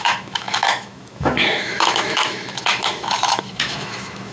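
AA batteries being fitted into the plastic battery compartment of a toy remote control: a scatter of small, sharp plastic clicks and taps.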